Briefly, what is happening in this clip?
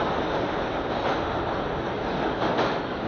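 R160 subway train pulling out of the station at speed, its last cars passing and heading into the tunnel. Wheels and rail make a steady, loud noise.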